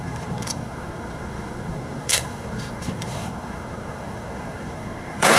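Light clicks of a SIG Sauer Mosquito .22 pistol being handled, with one sharper click about two seconds in, then a single .22 Long Rifle pistol shot near the end, its echo trailing off.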